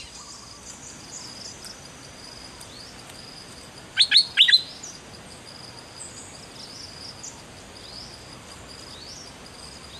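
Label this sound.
bulbul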